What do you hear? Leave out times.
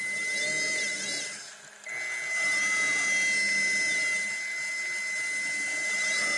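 Electric thruster motors of an underwater camera vehicle whining, their pitch sweeping up and down, over a steady high whine.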